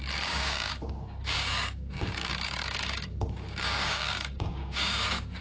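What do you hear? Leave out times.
Trolley rattling on its wheels as it is pushed, in repeated bursts of rattling with short pauses between them, over a steady low hum.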